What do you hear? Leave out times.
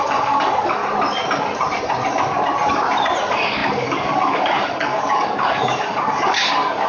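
Fabric inspection machine running, feeding cloth over its rollers under a measuring wheel, with scattered small clicks and squeaks.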